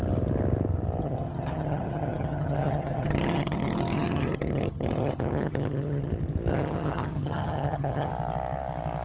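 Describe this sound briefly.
Honda CRF150L's single-cylinder four-stroke engine running at low trail speed, the revs rising and falling again and again as the throttle is worked, with scattered knocks and rattles from the bike over rough ground.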